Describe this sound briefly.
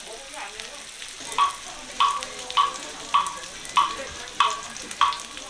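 Mung bean pancakes and egg-coated meat patties sizzling in oil on a flat griddle.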